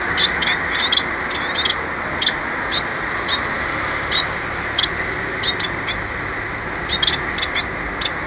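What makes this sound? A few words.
finch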